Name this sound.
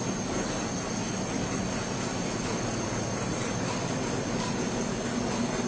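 metal planer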